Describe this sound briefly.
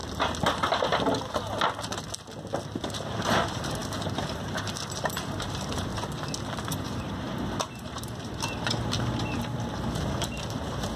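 Hooves of young crossbred steers crunching and scuffing on the dry dirt floor of a corral as the animals shuffle about.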